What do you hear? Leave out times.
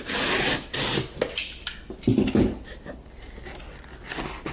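Yellow snap-off box cutter slitting the packing tape on a corrugated cardboard shipping box.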